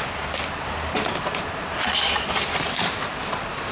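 Cardboard packaging of a camera box being handled as a cardboard insert is lifted out, with a few sharp taps and short rustles, the loudest about two and three seconds in.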